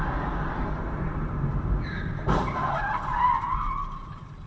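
Road noise inside a moving car, with a screech of tyres and a sudden bang about two and a half seconds in; the screech then falls away over the next two seconds.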